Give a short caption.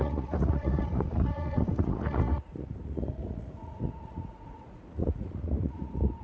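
Electric commuter train pulling out of the platform and moving away. Its running noise.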